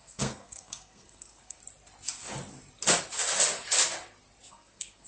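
Chopsticks knocking and scraping against a ceramic rice bowl while scooping up rice. There is a sharp knock about half a second in, then a run of scraping noises in the middle, and a few lighter clicks near the end.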